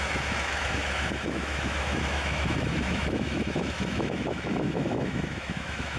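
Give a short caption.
Diesel-electric locomotive R154's engine running under power as it pulls a freight train away, with a steady low hum that grows louder as the locomotive comes closer.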